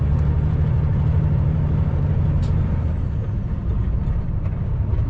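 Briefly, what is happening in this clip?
Cummins ISX diesel engine of a 2008 Kenworth W900L running at highway speed, heard as a steady low drone inside the cab along with road noise.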